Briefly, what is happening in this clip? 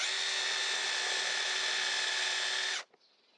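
Bosch PSB 1800 Li-2 18 V cordless drill boring a 1 cm twist bit into pine: a brief blip of the motor.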